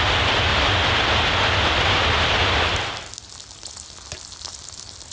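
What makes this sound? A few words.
cooking snails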